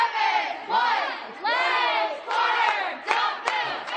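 Cheerleaders shouting together during a stunt: a run of about five loud, high-pitched group calls, each lasting about half a second, with a few sharp smacks among them.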